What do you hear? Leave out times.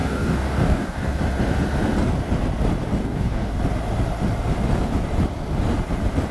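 Heavy wind rush on the microphone over the running liquid-cooled boxer twin of a 2016 BMW R1200 GS Adventure at road speed.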